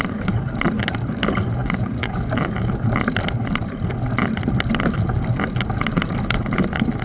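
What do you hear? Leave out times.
Mountain bike rolling fast over a wet dirt and gravel road, heard from a camera mounted on the bike: steady tyre and wind rumble with constant small rattles and clicks from the bumpy surface.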